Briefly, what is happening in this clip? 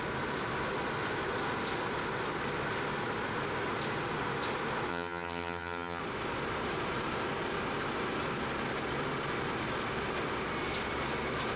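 Wirtgen W100 Fi cold milling machine at work, its 325 hp diesel engine and cutting drum grinding up road asphalt in a steady, dense mechanical din. A faint whine comes and goes over it.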